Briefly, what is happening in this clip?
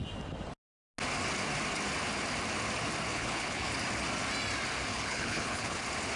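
Road traffic rumbling past a moving car.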